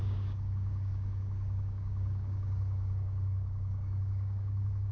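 Cessna TR182's turbocharged six-cylinder engine running at low power with a steady drone, heard from inside the cabin, as the plane lines up on the runway centerline before takeoff power is applied.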